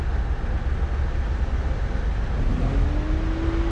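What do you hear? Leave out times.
Car driving along a city street: a steady low rumble of engine and road noise.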